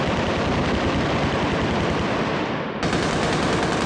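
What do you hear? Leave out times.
Massed automatic fire from many machine guns on a firing line, shooting continuously as a dense, unbroken rattle of shots.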